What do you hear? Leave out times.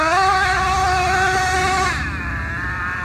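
Traxxas Revo 3.3 RC monster truck's small two-stroke nitro engine running at high revs.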